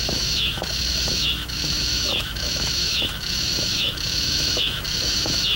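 Cicada buzzing in regular pulses, a little more than one a second, each pulse ending in a short downward slur, with faint scattered taps underneath.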